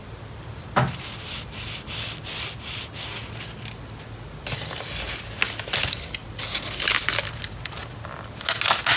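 Flaky puff pastry crackling softly as it is handled, then a clear plastic pastry tray crinkling and clicking, with the loudest sharp clicks near the end.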